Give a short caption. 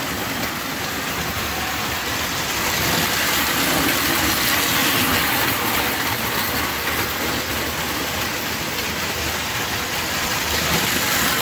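Lionel tinplate toy trains running on three-rail O-gauge tinplate track.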